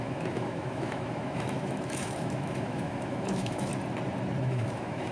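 A few light knocks and clatters of a kitchen knife and pieces of crispy fried pork being handled on a wooden cutting board, the sharpest about two seconds in, over steady room noise.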